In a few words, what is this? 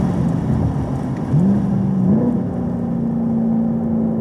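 car engine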